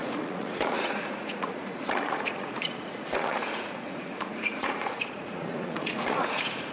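Tennis rally on a hard court: the ball is struck by rackets and bounces on the court in sharp knocks, roughly one every second or so, over steady background noise.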